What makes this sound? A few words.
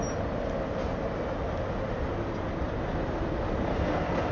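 truck horn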